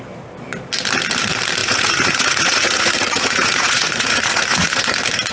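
Dice rattling inside a clear plastic dice dome: a dense, steady stream of clicks that starts abruptly about half a second in and stops just before the end.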